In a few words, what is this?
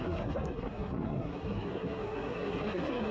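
train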